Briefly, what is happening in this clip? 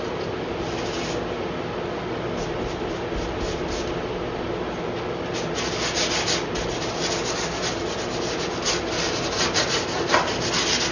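Paintbrush strokes on a stretched canvas, short scratchy rubbing strokes that come irregularly, sometimes in quick runs of several, over a steady low hum.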